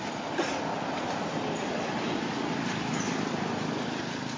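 A steady rumbling noise, mostly low and mid-pitched, that swells about half a second in and eases off near the end, like a passing vehicle.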